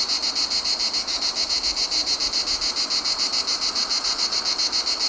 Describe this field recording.
Wind and cicadas on the top of Montemor-o-novo Convent, on a sunny summer afternoon. Stereo matched pair of primos 172 mics into a SD Mixpre6.